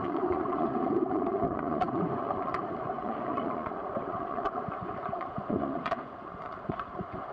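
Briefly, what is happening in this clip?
Underwater pool sound heard through a submerged camera: a steady muffled rush and gurgle of water stirred by swimmers, with scattered sharp clicks and a few dull knocks.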